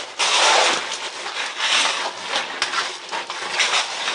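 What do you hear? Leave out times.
Water splashing and sloshing, with many irregular small knocks.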